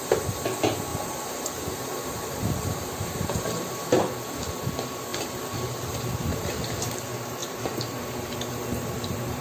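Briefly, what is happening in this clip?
Potato chunks frying in oil in a stainless steel pan: a steady sizzle, with a few clinks and knocks of the glass lid and a wooden spatula against the pan.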